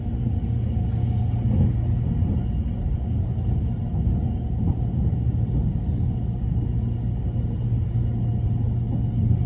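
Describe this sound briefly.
E353-series limited express electric train running at speed, heard from inside the passenger car: a steady low running noise with a few faint clicks.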